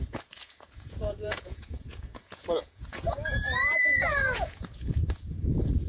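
Footsteps and clothing rustle on stony ground, with a loud, high-pitched drawn-out call about three seconds in that holds steady and then falls away.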